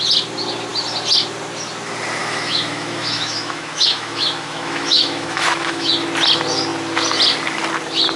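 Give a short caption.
Small birds chirping, with many short, high chirps scattered irregularly throughout, over a faint steady low hum.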